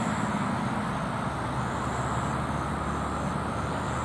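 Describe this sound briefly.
Steady drone of distant engines, with low hum tones that slowly shift in pitch.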